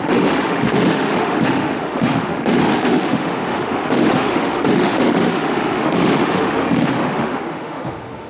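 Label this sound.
fireworks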